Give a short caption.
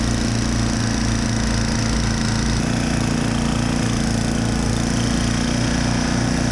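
Two-stage gas snowblower engine running steadily under load while its auger and impeller throw snow.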